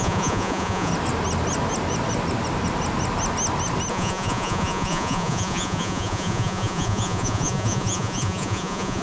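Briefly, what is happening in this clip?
Nuttall's woodpecker nestlings begging from inside the nest cavity: repeated runs of short, high-pitched chattering calls, over a steady low hum.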